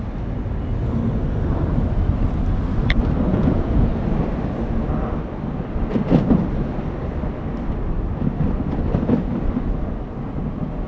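Wind rumbling on the camera microphone and road noise while riding an electric scooter, with a few light clicks and knocks along the way.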